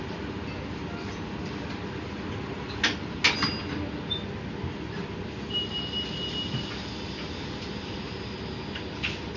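Steady drone of a 2007 New Flyer D40LF transit bus's Cummins ISM diesel engine and ZF six-speed automatic transmission, heard on board, with a few sharp rattles of the body about two and a half to three and a half seconds in and again near the end. A brief high-pitched tone sounds about five and a half seconds in.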